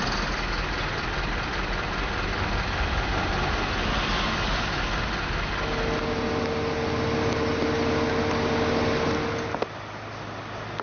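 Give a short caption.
Heavy diesel recovery truck running.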